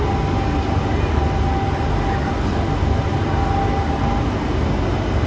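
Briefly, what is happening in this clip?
London Underground train standing at the platform: a steady low rumble with a constant hum.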